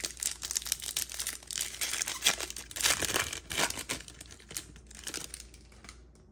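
Wrapper of a 2024 Topps Series 1 baseball card pack being torn open and crinkled as the cards are slid out. The crackling stops about six seconds in, leaving only light handling.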